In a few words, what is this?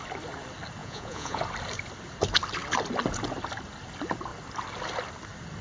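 water lapping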